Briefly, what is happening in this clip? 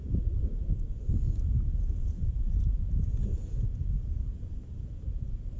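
A steady low rumble, with scattered clicks and rubbing from a GoPro camera and its clamp mount being handled close to the microphone.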